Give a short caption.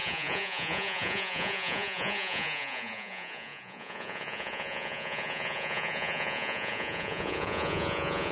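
Yamaha F1ZR two-stroke road-race engine revved on the stand.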